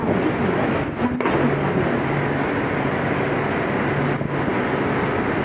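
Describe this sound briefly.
Steady running noise of a moving train heard from on board, a continuous rumble of wheels on the track with a low hum that comes and goes.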